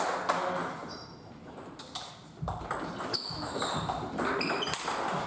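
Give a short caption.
Table tennis rally: the ball clicking off the rubber-faced bats and bouncing on the table in quick alternation.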